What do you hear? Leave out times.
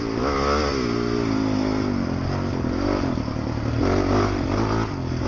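Honda motocross bike's engine heard close from an onboard camera, its revs climbing and dropping again and again as it is ridden hard around a dirt track.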